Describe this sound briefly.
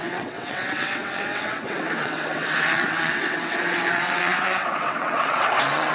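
BMW cup race cars' engines revving hard and changing gear as the cars drive past, the pitch climbing and dropping.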